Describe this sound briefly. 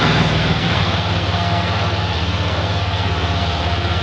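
Alfa Romeo 164 Super's 3.0 24-valve V6 running steadily on a chassis dyno at low, even revs, without a rev sweep.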